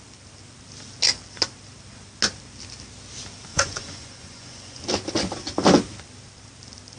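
Handling noise: four sharp clicks in the first four seconds, then about a second of rustling and scraping.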